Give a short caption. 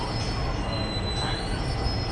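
JR Freight electric locomotives EF210 and EH800 rolling through the station on steel wheels: a steady low rumble with thin, high squealing tones from the wheels on the rails.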